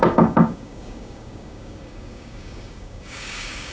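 Knuckles rapping on a wooden door: a quick series of about five knocks within the first second.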